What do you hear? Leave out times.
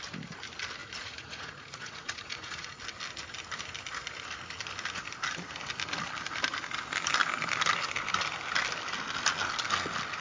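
Plarail toy C12 steam locomotive's small motor and gears whirring as it hauls five container wagons around plastic track, with a steady clatter of clicks from the wheels and gearing.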